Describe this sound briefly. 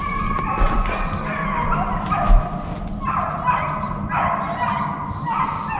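Deer hounds baying, several dogs' drawn-out calls overlapping one after another.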